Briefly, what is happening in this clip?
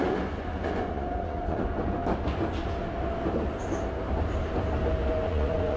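Interior running noise of a Toei 5300-series subway car with Mitsubishi GTO-VVVF traction equipment: a steady rumble of wheels on rail with a few sharp rail-joint clicks.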